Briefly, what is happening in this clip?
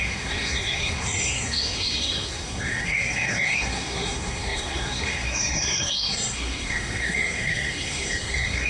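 Several songbirds singing and calling at once, a busy chorus of overlapping chirps and trills, over a low rumble of wind.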